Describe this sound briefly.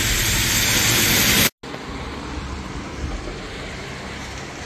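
Steady rushing noise of a flood-swollen river heard from a bridge, with wind buffeting the microphone as an uneven low rumble.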